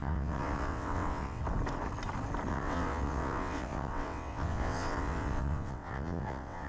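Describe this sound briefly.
Mountain bike riding fast over a stony dirt trail: tyres crunching and rumbling over gravel, with the bike rattling and knocking over bumps throughout.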